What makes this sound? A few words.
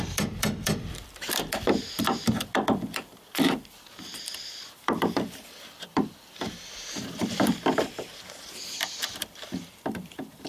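hammer and chisel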